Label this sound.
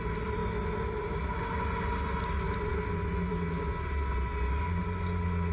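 race car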